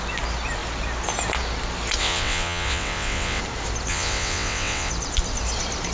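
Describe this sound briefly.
A few sharp clicks and knocks as a VIC-1 intercom crew box and its cable connectors are handled and fitted, over a steady outdoor background hum.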